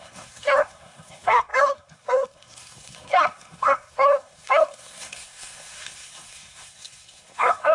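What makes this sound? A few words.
puppy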